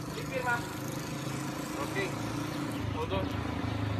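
Indistinct voices of a few people over a steady low engine hum.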